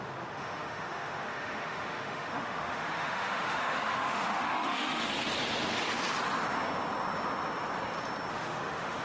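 Freight cars rolling slowly over the rails with a steady rumbling noise. A louder rushing noise swells up and fades away around the middle.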